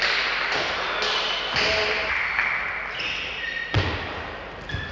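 Table tennis rally: the celluloid ball ticks sharply off the bats and the table, with rubber shoe soles squeaking on the court floor. Two heavier thumps land about four and five seconds in.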